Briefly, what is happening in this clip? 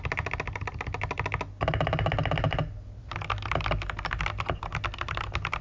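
Typing on a Skyloong GK75 keyboard with Glacier Optical Green v3 tactile switches.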